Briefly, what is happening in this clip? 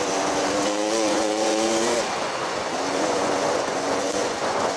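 Dirt bike engine revving up and down as it rides through sand, with wind rushing over the microphone.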